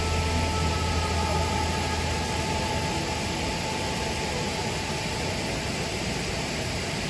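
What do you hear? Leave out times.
Waterfall rushing steadily, a constant wash of falling water.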